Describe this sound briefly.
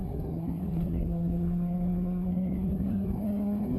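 Corvette Grand Sport's V8 engine heard from inside the cabin on track.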